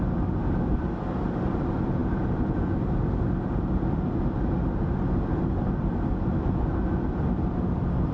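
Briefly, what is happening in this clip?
Steady road noise of a car driving at highway speed, heard inside the cabin: a low, even rumble of tyres and engine with a faint steady whine above it.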